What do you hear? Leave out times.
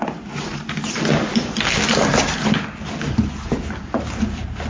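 Nylon webbing and fabric straps being worked by hand through the MOLLE loops of a soft motorcycle pannier.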